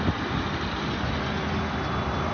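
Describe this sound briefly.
Highway traffic going by close at hand: buses, vans and trucks pass one after another, the engine and tyre noise swelling and fading with each pass.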